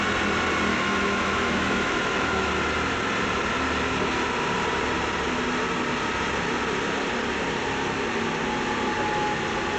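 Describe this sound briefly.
Volkswagen Passat running on a chassis dynamometer, engine and rollers giving a loud, dense, steady noise whose pitch and level ease down slowly.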